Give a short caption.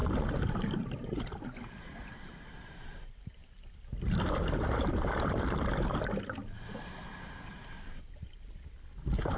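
Scuba diver's own breathing through a regulator, heard from a head-mounted camera underwater.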